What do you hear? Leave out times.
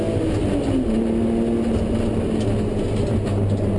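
BMW E36 M3's straight-six engine under hard acceleration, heard from inside the caged cabin. Its pitch climbs steadily through each gear and falls back at the shifts and lifts, several times over.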